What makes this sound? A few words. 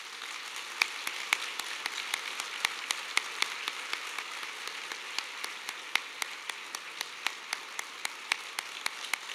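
applause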